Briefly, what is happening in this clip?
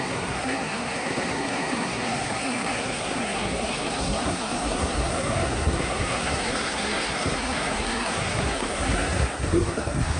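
Shallow mountain stream rushing steadily over rocks.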